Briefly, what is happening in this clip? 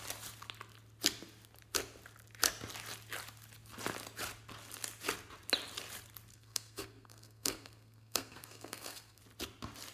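Hands squishing and stretching a thick, bead-filled slime, giving dense crackling pops and sticky tearing sounds.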